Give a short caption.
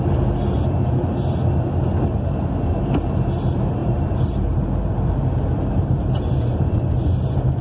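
Heavy truck cruising steadily on the highway, heard from inside the cab: an even engine hum under road and tyre noise on wet asphalt.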